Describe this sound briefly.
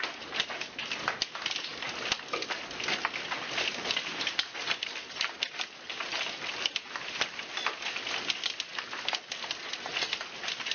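Small hail and rain pelting wooden deck boards: a dense, steady clatter of countless tiny impacts.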